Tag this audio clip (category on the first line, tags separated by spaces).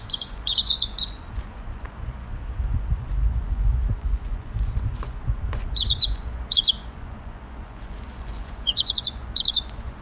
Sound effects > Animals
australia backyard bird birdcall birds birdsong brisbane field-recording nature queensland sandpiper spring suburban urban wood